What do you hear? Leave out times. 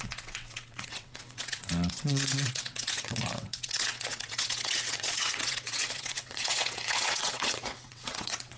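The foil wrapper of a Panini Mosaic football card pack being torn open and crinkled by hand.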